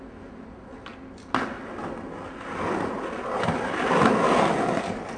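Skateboard rolling, then a sharp clack about one and a half seconds in as the board lands on a concrete stair ledge, followed by a long scraping grind down the ledge that grows louder.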